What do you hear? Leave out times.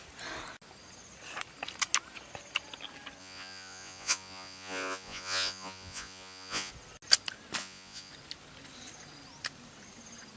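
Wet eating sounds of a ripe mango: lip smacks, sucks and slurps as the soft flesh is bitten and pulled off the peel, coming as irregular sharp clicks.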